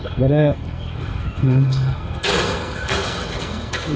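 Magpie goose honking twice: a short call that rises and falls in pitch, then a shorter flat one. About two and a half seconds in comes a sudden half-second burst of rushing noise.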